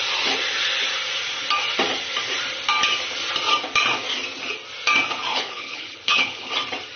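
Chicken pieces sizzling as they fry in ghee in an aluminium pressure cooker, stirred with a steel ladle that scrapes and knocks against the pot every second or so. The sizzle grows quieter toward the end.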